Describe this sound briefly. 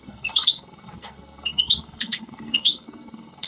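Caged finches chirping and twittering: a steady run of short, high call notes from several birds.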